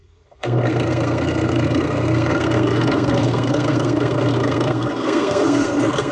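Benchtop drill press motor starts suddenly about half a second in and runs steadily with a low hum as its bit drills a hole through an aluminum hinge bracket.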